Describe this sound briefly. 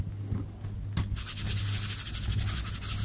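A round baren rubbed in rapid back-and-forth strokes over paper laid on an inked linocut block, burnishing the print.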